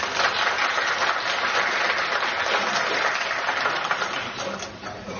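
Audience applauding: dense clapping from many hands that starts at once and dies away near the end.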